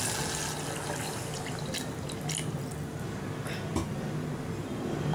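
Toor dal cooking water poured into a stainless steel pot of chopped cabbage, splashing steadily onto the vegetables, with a few light clicks.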